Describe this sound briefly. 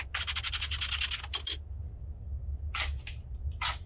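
Hand tools and parts being worked on a Kawasaki KX85 dirt bike frame during disassembly.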